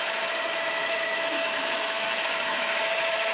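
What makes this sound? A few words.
milling machine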